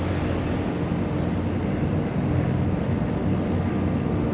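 Steady low drone of harbour tugboat diesel engines at work, with an even hum that holds its pitch.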